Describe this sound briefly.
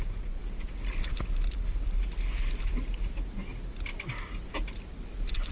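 Kayak paddle strokes.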